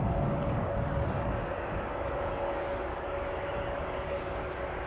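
Airbus A321neo's jet engines at taxi power: a steady rushing noise with a constant whine held at one pitch.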